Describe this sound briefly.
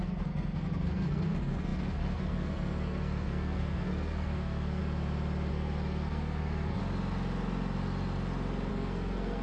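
John Deere 420 garden tractor's air-cooled Onan twin-cylinder engine running steadily, still cold, as the tractor drives off and pushes snow with its front plow blade.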